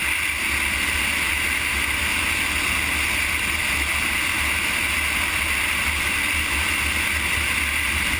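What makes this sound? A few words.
wind noise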